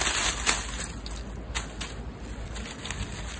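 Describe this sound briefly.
Dry fallen leaves and twigs crackling and crunching under a hand rummaging through leaf litter to pick young mugwort.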